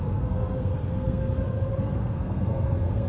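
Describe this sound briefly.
Berlin S-Bahn class 485 electric multiple unit running, heard from inside the passenger car: a steady low rumble from the wheels and track with a drive whine that rises slowly in pitch as the train gathers speed.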